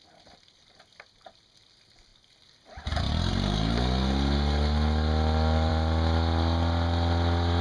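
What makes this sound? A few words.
outboard motor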